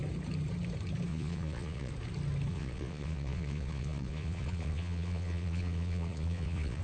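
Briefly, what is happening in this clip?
Water from small waterfalls and fountains spilling and trickling steadily into a garden koi pond, with a low rumble underneath.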